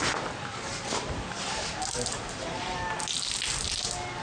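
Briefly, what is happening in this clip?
Water splashing and dripping onto a concrete floor in a few short, irregular bursts.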